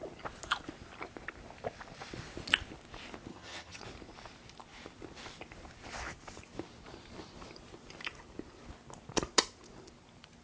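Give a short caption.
Close-miked chewing and crunching of tempura-battered fried chicken wings: many sharp crunches and bites, scattered unevenly.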